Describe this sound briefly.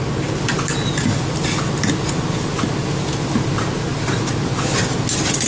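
Small metal clicks and scrapes as the shutter assembly of an APM box camera is fitted back into the camera body.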